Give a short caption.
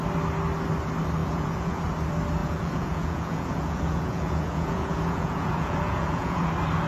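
Steady hum of distant city traffic, with a few faint short tones here and there.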